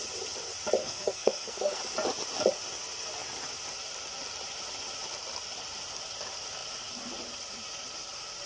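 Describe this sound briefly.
Onions and tomatoes frying in a metal pot over a wood fire, a steady sizzling hiss.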